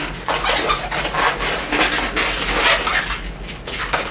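White 260 latex modelling balloon squeaking and rubbing in irregular bursts as tiny bubbles are twisted off it.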